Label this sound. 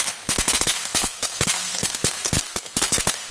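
firework fountain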